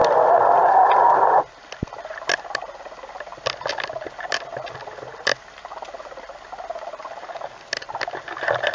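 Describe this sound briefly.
Underwater noise picked up by a submerged camera.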